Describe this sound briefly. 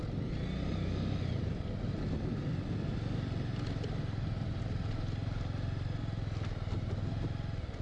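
Motorcycle engine running on a rough dirt track, its revs rising and falling at times.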